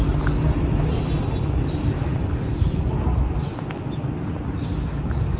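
Small birds chirping repeatedly in short high calls over a steady low rumble of city traffic.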